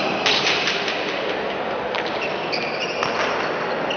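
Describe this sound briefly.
A frontón ball striking the court.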